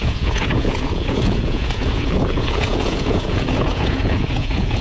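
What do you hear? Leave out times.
Wind buffeting the microphone of a riding mountain biker's action camera. It makes a steady, heavy rumble with a hiss over it.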